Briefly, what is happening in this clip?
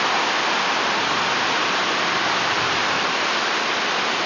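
River water rushing through whitewater rapids.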